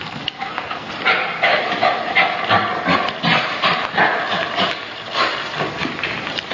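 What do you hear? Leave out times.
Bichon Frise rubbing its face and body along a rug and scrambling about, making a busy run of irregular scuffing and scrabbling noises. This is the frantic rubbing these dogs do after a bath.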